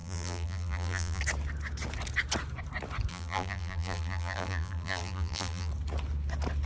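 Dog panting quickly, with scattered irregular light clicks and a steady low rumble underneath.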